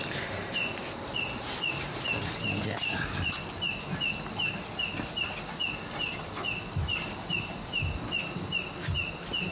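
An insect chirping steadily and evenly, about three short chirps a second, with a few faint clicks and soft knocks.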